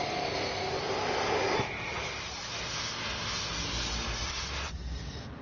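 Abrasive chop saw cutting through a steel tube with a steady grinding whine. About one and a half seconds in it gives way to the steady hiss of a cutting torch slicing a steel bar. About four and a half seconds in that changes to the quieter running of a lathe turning steel.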